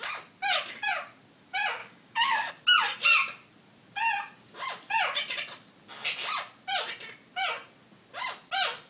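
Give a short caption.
Quaker parrot calling.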